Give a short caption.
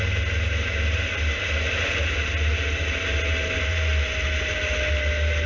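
Open-cockpit sports car driving at speed on a race track: engine and road noise under heavy wind buffeting on the microphone, with a thin whine that slowly drops in pitch.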